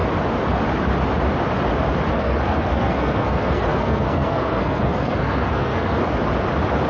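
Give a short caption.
Mountain stream rushing over rocks: a steady, unbroken rush of water.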